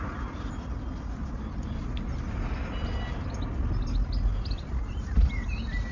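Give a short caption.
Small birds chirping in the background over a low, steady rumble.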